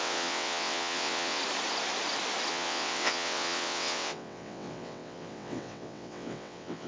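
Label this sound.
flowing water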